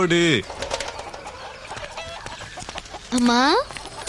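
A man laughing loudly in pulses for about half a second, his pitch falling as the laugh ends. Near the end comes a short, loud rising call.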